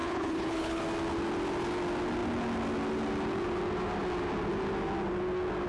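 Several race cars' engines running at high revs as they lap and pass, their pitches sliding up and down against one another, very loud.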